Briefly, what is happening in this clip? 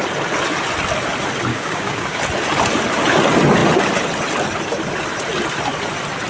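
Small sea waves lapping at the shoreline: a steady wash.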